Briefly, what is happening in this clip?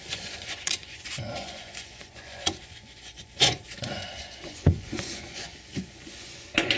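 A nut being worked off a toilet's closet bolt at the floor: a long run of quick small metallic clicks and scrapes, with a few louder knocks.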